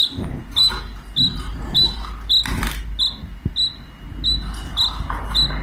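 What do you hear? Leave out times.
Canaries in a cage.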